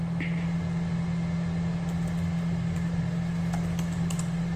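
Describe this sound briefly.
A steady low hum throughout, with a few faint, scattered clicks and taps.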